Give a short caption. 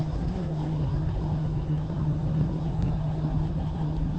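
Helicopter in cruise flight heard from inside the cabin: the engine and rotors make a loud, steady drone with a constant low hum, unchanging throughout.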